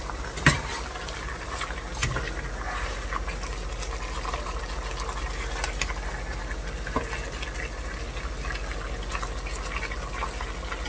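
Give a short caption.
Chicken pieces bubbling in spiced liquid in a nonstick pot while a spatula stirs and turns them.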